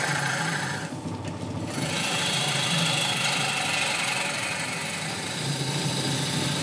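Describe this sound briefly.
Wood lathe spinning a large beech-wood block while a hand-held turning chisel cuts it: a steady motor hum.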